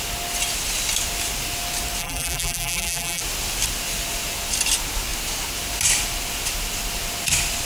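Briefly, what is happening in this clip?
Spade blade chopping into the soil along a bed edge next to a concrete sidewalk.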